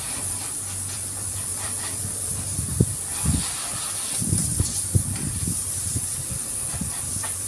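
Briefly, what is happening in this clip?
Garden hose spraying water onto a motorcycle and wet concrete, a steady hiss that starts abruptly.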